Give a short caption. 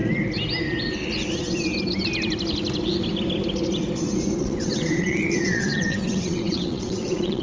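Small garden birds chirping and singing in short phrases over a steady low hum.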